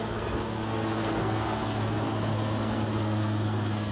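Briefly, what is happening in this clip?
Large twin-turbine Airbus (Eurocopter) AS332 Super Puma helicopter running on the ground.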